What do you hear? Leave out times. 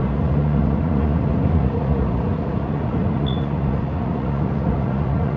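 Steady low drone of a ship's machinery heard on deck, with a wide rumble of wind on the microphone.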